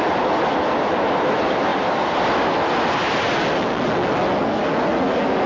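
Carrier jet aircraft at full power through a catapult launch and climb-out, heard as a steady rushing noise that grows a little brighter about three seconds in as the jet passes close.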